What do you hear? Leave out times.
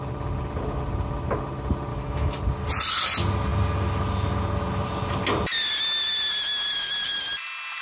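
Pneumatic air hammer pounding a seized, mushroomed pivot pin out of the top link rocker arm bracket of a 1957 Ford 660 tractor.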